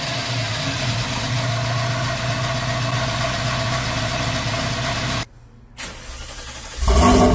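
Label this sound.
car engine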